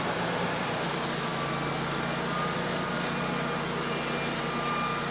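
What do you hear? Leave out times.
Wood-Mizer horizontal bandmill sawing: the mill's engine running under load while the band blade cuts along the edge of a long wooden flitch.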